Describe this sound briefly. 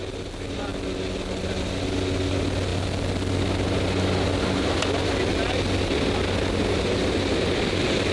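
Steady drone of a propeller jump plane heard from inside the cabin, with a loud rush of air.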